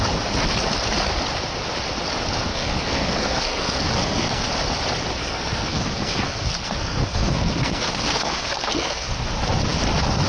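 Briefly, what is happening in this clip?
Water gushing out of a fish-stocking chute into the water, a steady rushing splash.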